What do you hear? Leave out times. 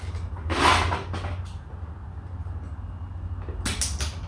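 Parts of a photocopier's paper-feed assembly being handled during teardown.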